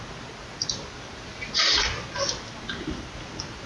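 A few faint computer mouse clicks, with one louder, short noisy sound about two seconds in.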